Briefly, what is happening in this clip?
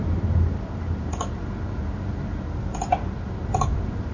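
A few faint computer mouse clicks, five short clicks spaced irregularly, over a faint low hum.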